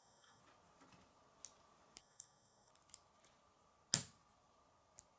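Plastic K'nex pieces clicking together as a rod is pushed into a connector: a few light clicks, then one sharp snap a little after three and a half seconds in as the piece seats, and one more light click near the end.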